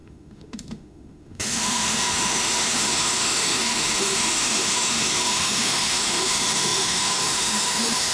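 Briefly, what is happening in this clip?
Lego Technic walking machine's electric motors and plastic gear train running with a steady whir and fine clatter as its legs step on wet glass.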